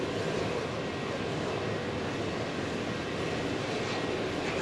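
Kawasaki T-4 jet trainer's engines running with a steady rushing noise.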